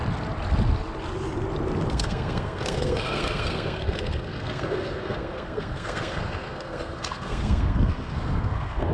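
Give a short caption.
Wind buffeting the microphone in uneven gusts, over small waves lapping against a rocky shore.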